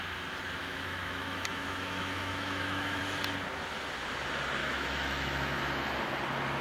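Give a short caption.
Steady road traffic noise: the hiss of passing cars with a low engine hum beneath it that swells and fades slowly.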